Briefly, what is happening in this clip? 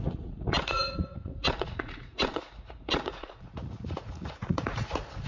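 Handgun fired in fast strings of shots, several hits answered by the short metallic ring of steel targets. The shots come in quick bursts with brief pauses between positions.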